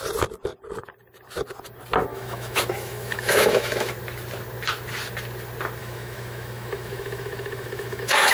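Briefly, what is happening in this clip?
A few scattered knocks and clicks.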